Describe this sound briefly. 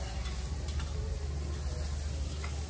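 Green-mussel omelettes (hoi tod) sizzling in oil on a large round flat griddle, with metal spatulas scraping and clicking against the pan. A steady low rumble runs underneath.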